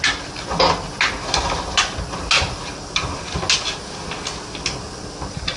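Plastic pet-door flap clicking and clacking against its frame over and over, at an uneven pace, as an animal pushes through it.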